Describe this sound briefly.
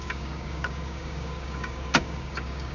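A 1961 Corvette's carbureted 283 small-block V8 idling steadily.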